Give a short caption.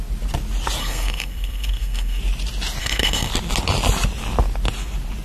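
Handling noise.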